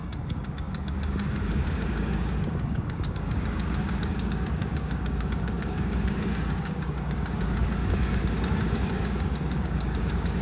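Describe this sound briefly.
Diesel freight locomotives running at low throttle as they approach slowly, a steady engine rumble that grows gradually louder.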